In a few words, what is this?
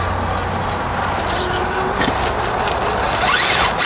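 RC car motor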